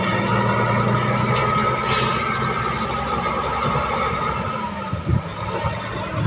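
Four-axle dump truck's diesel engine running steadily as the truck drives slowly over soft ground, with a steady whine above the engine note. A brief hiss comes about two seconds in, and louder rumbles near the end.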